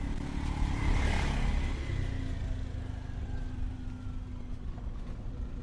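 A motor vehicle passes close by. Its engine noise swells to a peak about a second in and then fades, over a steady low rumble.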